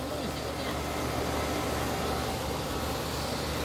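Steady low rumble of outdoor background noise, with a voice trailing off right at the start and faint voices behind.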